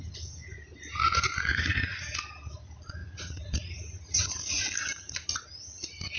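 Hands turning and rubbing wet eggplant slices in water on a ceramic plate: faint wet squishing with light clicks against the plate, in two short spells.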